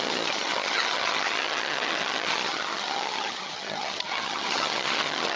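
Sea waves washing onto a beach, swelling loudest about two seconds in and again around five seconds, with faint voices of people in the background.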